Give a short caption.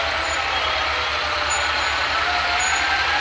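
Fire ladder truck approaching with its horns and siren going.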